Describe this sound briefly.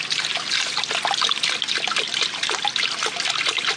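Water trickling and splashing steadily from bamboo spouts into a shallow pool.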